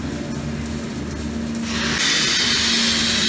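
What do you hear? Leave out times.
Stick-welding arc crackling steadily as a 7018 electrode lays a cap pass on steel pipe, over a low hum that pulses on and off.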